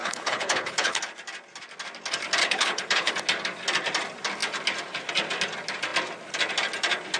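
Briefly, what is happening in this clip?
Pedal boat's pedal and paddle-wheel drive clattering with rapid, dense clicks as it is pedalled.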